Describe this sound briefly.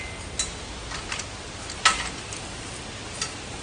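Metal clanking as a treestand's ladder section is set onto the sleeves of its metal platform.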